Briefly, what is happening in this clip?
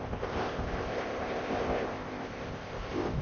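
Steady rain and wind.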